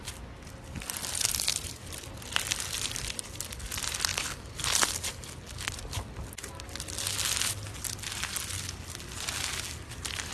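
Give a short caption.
Sparse light clicks and taps.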